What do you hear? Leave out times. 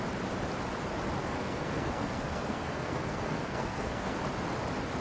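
Shallow, fast river rushing and splashing over rocks in a riffle: a steady, even rush of water.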